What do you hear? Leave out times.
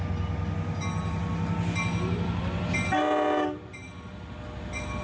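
Long Island Rail Road DE30AC diesel-electric locomotive idling at the platform with a steady low hum.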